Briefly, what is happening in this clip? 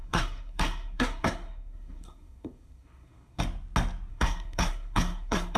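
Wood chisel being struck to chop out the throat of a wooden hand-plane body.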